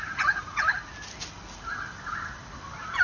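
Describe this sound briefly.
A flock of Eurasian tree sparrows chirping: short calls in clusters, some sweeping up and down.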